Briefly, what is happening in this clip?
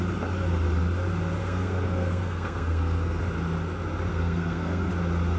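Four-axle dump truck's diesel engine running steadily with a low drone while it powers the hydraulic hoist that tips the loaded bed up to dump soil.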